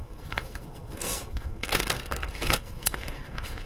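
Tarot cards being shuffled and handled by hand: irregular sharp card clicks and slaps, with short riffling rushes about a second in and again near three seconds.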